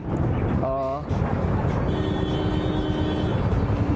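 Loud, steady engine-like rumble that flutters rapidly. A brief voice cuts in about a second in, and a steady held tone with several pitches sounds through the middle.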